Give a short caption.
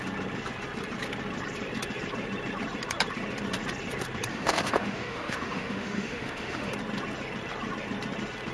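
Small clicks and taps of hand tools and plastic parts as a Ford Cortina Mk3 instrument cluster is taken apart, scattered irregularly over a steady background hiss.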